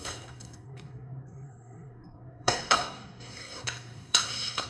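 A spoon scraping and clinking against the inside of an aluminium pressure cooker: a few faint clinks at first, then several louder, ringing scrapes in the second half.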